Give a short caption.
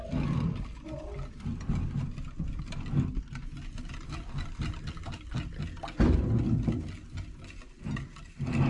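Dough ingredients being mixed in a bowl: a continuous scraping noise.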